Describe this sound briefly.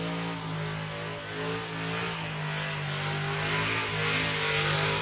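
A burnout car's engine held at high revs, its pitch wavering up and down as the rear tyres spin, over a steady hiss.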